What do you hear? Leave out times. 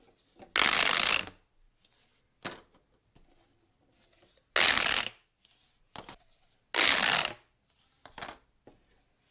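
Toys being handled.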